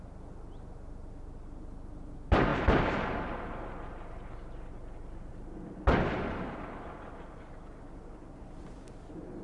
Otterburn Artillery Range - mortar fire at Ridleeshope
Mortar fire, recorded on the ridge above Ridleeshope range, along the Cottonshope road, between the former roman camps on Thirl Moor